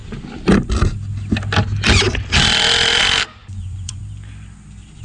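A few knocks and clicks of handling the wooden frame, then a cordless drill runs for just under a second, driving a screw into the lumber, and stops abruptly.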